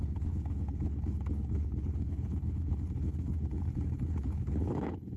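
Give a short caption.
A 1968 Dodge Charger's 502-cubic-inch V8, a 440 bored and stroked, running through its dual exhausts with a loud, deep note.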